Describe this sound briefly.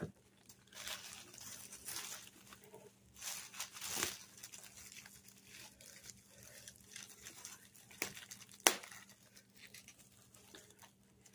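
Bubble wrap crinkling and rustling in irregular bursts as it is pulled out of a cardboard box and handled.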